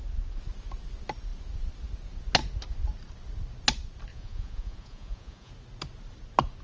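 Tramontina machete chopping thick green bamboo into short pieces: about six sharp, single chops at uneven spacing, the first faint and the rest loud, three of them coming close together near the end.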